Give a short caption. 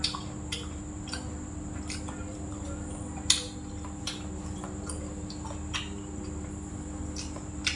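Spoon and chopsticks clinking and scraping against a stainless steel rice bowl and ceramic bowls in scattered short knocks, a few louder, over a steady background hum.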